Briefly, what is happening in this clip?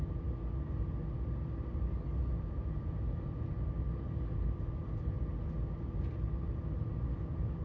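Airbus A319's CFM56 jet engines running at idle thrust while the airliner taxis, heard inside the cabin: a steady deep rumble with a constant hum and a few steady whining tones.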